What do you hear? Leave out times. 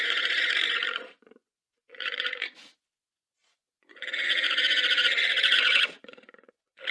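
Llama calling repeatedly.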